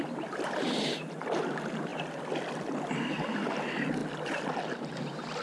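River water sloshing and splashing around legs wading through a shallow river, with a louder splash about a second in.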